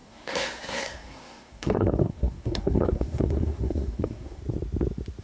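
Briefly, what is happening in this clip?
Handling noise over a faint steady hum: a few soft rustling swishes.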